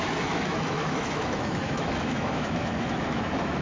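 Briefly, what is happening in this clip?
Tosaden streetcar running past close by on street-embedded rails and moving away, a steady rolling rumble of wheels and motors on the track.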